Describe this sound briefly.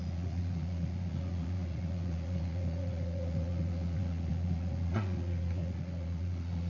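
Komatsu PC210 hydraulic excavator's diesel engine running steadily as the machine crawls forward on its tracks through mud.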